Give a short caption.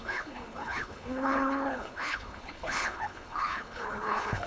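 Geese and ducks calling, a run of short honks and quacks one after another.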